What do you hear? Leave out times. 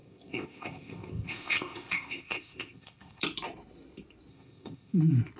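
Close-miked chewing and biting of takeaway food: scattered crunches and wet mouth clicks.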